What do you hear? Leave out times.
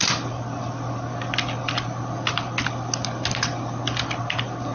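Computer keyboard typing.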